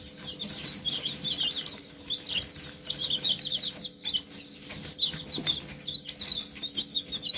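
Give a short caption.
A brood of young chicks peeping continuously, many short high chirps overlapping one another.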